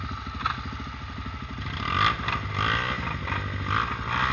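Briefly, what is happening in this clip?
Quad ATV engine idling steadily.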